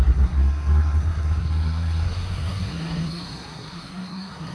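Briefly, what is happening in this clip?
Toy quadcopter's four small motors and propellers whining at a high pitch in flight, the pitch wavering up and down as the throttle and stick inputs change.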